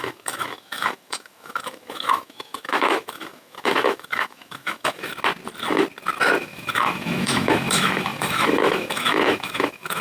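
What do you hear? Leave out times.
Close-miked crunching and chewing of dry clay pieces.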